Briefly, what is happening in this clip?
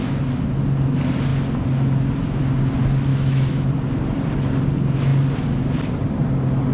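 A 2018 Nitro Z20 bass boat's outboard motor runs at a steady drone while the hull pushes through choppy waves.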